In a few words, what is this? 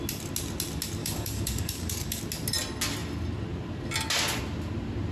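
welding electrode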